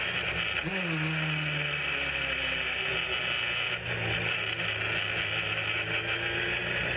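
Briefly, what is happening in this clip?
Sbarro Spyder racing car's engine heard from its open cockpit at racing speed, the pitch climbing and falling again and again as it goes through the gears.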